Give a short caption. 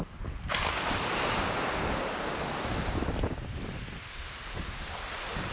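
Small waves washing up a sandy beach, with wind buffeting the microphone.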